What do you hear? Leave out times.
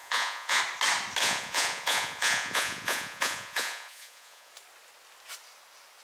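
A hand tool striking wood. A few scattered knocks come first.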